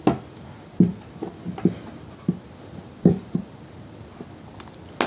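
Folding-knife parts and small tools handled and set down on a silicone work mat: a string of light, irregular knocks and clicks, with a sharper, brighter click near the end.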